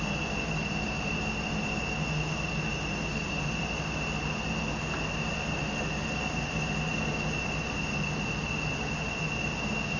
Siūlų g., Kaunas, Lithuania - Gasbox hum amidst industrial block
General atmosphere, centered around a drone of a single gasbox, recorded with ZOOM H5 amidst industrial building block.